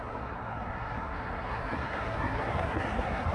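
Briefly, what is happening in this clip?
Steady road and traffic noise from a car driving in city traffic, tyres and engines running.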